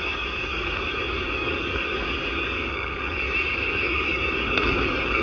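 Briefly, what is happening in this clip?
Wind rushing over a bike-mounted camera and tyre noise during a fast road-bike descent, steady and loud, with two sharp knocks late on.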